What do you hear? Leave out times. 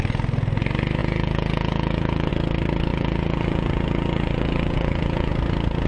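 Go-kart engine running under throttle, heard close up from the kart itself as it is driven around the track, its note rising and falling with speed.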